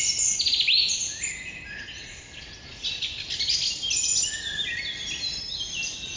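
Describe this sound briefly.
A dense chorus of many birds chirping and calling over one another in quick, short notes.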